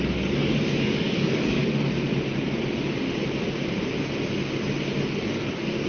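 Steady droning background noise with a low hum, and one dull thump near the end.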